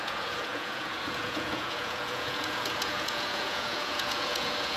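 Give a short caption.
Model trains rolling along the layout's track: a steady whir of wheels and motors with a faint steady whine, and light sharp clicks over the rail joints.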